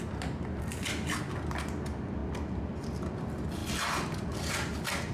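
Packaging being unwrapped by hand from a small box: rustling and crinkling with scattered sharp crackles, the loudest just over half a second in and around three and a half to four and a half seconds in.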